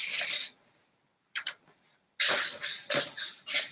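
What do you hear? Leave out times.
Thick paintbrush scrubbing watercolor onto a paper journal page, in several runs of strokes with pauses between.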